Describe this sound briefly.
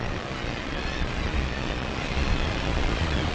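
Wind buffeting the microphone over the steady wash of sea surf breaking against rock below.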